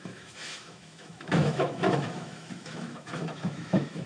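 Sheet-metal air-handler panel lined with fibreglass insulation being handled and fitted around the copper refrigerant lines: irregular knocks, clunks and scraping. The loudest knock comes about one and a half seconds in.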